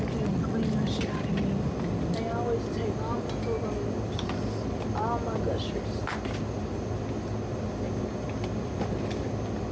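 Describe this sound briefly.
Wire shopping cart rolling across a concrete store floor: a steady low rumble from its wheels.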